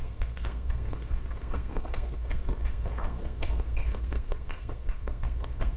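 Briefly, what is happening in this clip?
A person chewing a mouthful of seasoned raw beef (yukhoe) with the mouth closed, close to a collar microphone: a run of small irregular mouth clicks. A steady low hum lies underneath.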